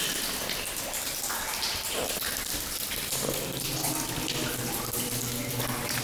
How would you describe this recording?
Very tiny sounds in the Hutberg abandoned undeground mine.